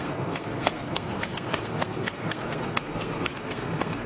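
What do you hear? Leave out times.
A steady noisy roar of a busy street-food kitchen with irregular sharp clicks and clatter of utensils and food being worked.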